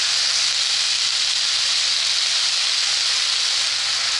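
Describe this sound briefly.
Washed, chopped amaranth greens (note shak) sizzling in hot oil in a kadai. The water on the wet leaves boils off in a loud, steady hiss.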